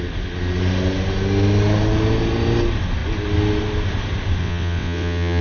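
Honda CB650's inline-four engine accelerating, rising in pitch for about three seconds, then dropping at a gear change and pulling steadily in the next gear.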